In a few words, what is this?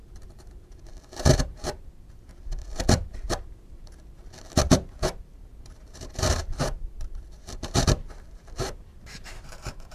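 saw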